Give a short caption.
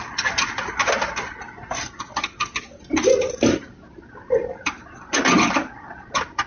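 Small screwdriver working a wire terminal screw on an air-conditioning unit's control panel: irregular clicks, ticks and short scrapes of metal on metal.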